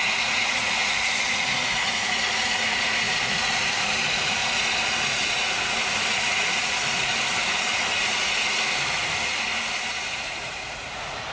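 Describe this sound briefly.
Steam locomotive hauling coaches slowly towards the listener, with a loud, steady hiss of steam escaping low at the front, from the open cylinder drain cocks.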